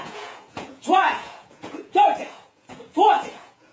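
Four short vocal calls, about one a second, keeping time with a medicine ball tossed back and forth, with light slaps of the ball being caught.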